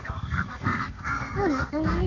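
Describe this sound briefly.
A flock of white Pekin ducks quacking together in a steady chatter of many overlapping calls.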